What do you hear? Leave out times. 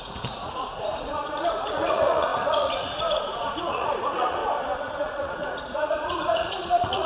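Basketball game in a gym: indistinct chatter and calls from players and spectators, mixed with a ball bouncing on the hardwood court.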